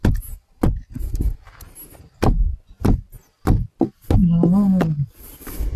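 Sharp knocks on wood, about eight irregularly spaced strikes, with a brief vocal sound about four and a half seconds in.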